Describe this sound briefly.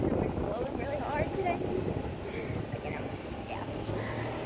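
A golf cart driving along, its motor and wheels running under a steady rush of wind and road noise.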